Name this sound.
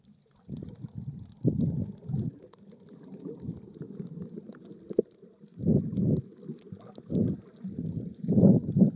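underwater water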